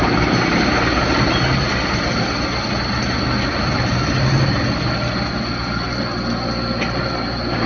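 Diesel engines running steadily at low revs: a Komatsu PC75UU mini excavator and a small dump truck driving slowly past.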